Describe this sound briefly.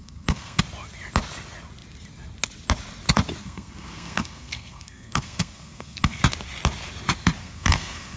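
Fireworks going off.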